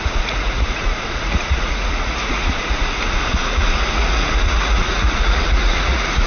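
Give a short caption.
Rushing whitewater of a river rapid heard from an inflatable raft.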